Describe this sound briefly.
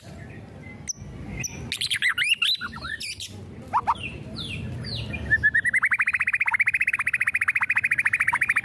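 White-rumped shama singing: a few clusters of sharp clicks.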